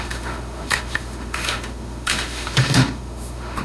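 Light handling sounds of a hot glue gun and stiff paper on a tabletop: scattered soft clicks and taps, with one louder knock about three seconds in.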